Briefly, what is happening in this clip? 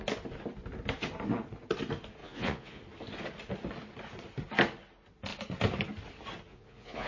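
Packaging being handled as a cardboard box is opened and its contents unwrapped: irregular rustling and crinkling of wrapping.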